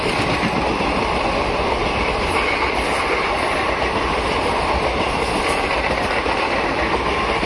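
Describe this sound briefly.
Indian Railways express train.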